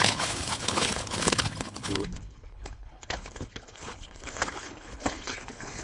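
A wet mesh keepnet full of live tilapia is hauled out of pond water: splashing and pouring water for about two and a half seconds, then a scatter of sharp slaps and rustles as the fish flap against the net.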